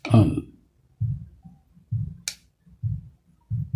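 Sharp clicks of the power button on an Aochuan Smart XE gimbal handle being pressed to switch it on: one at the start and another about two and a half seconds later. Soft low bumps of the handle being held come in between.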